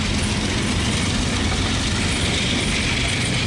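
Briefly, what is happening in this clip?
Freight train passing.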